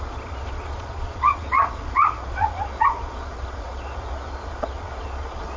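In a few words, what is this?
dog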